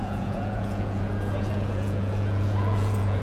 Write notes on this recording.
Tate Modern entry hall drone London UK